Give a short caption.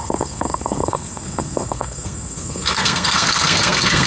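Metal gate being shaken and rattled. A few light clinks come first.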